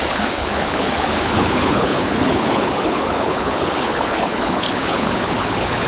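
Fast canal water rushing and churning out of the Bhadra canal tunnel into a concrete channel: a steady, unbroken rush of white water.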